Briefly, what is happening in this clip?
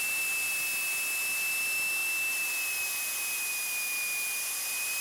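JetJoe 1400 model jet turbine running at speed with a steady high whine over a hiss.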